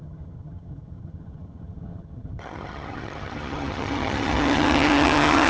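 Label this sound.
car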